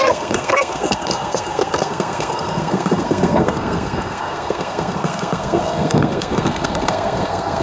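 Black electrical tape being worked around the cable run: a short squeal as tape is pulled off the roll at the start, then scattered taps, clicks and rustling of hands pressing and handling the tape.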